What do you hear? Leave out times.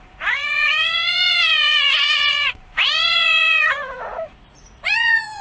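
Domestic cat meowing: a few short meows.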